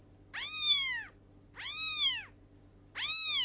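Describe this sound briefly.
Kitten meowing over and over.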